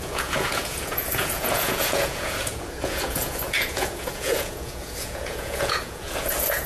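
Soft rustling and a few light knocks of a small faux-leather handbag being handled, with hands reaching inside it.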